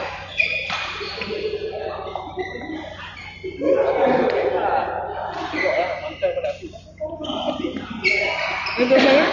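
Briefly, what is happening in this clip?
Badminton rally: sharp, scattered hits of rackets on a shuttlecock and players' footsteps on the court floor, with people's voices throughout.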